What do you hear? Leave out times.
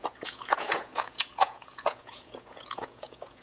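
Close-miked biting and chewing of crispy fried pork, with the skin crunching and crackling in quick, irregular bursts between softer wet chewing.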